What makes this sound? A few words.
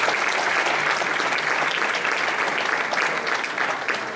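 audience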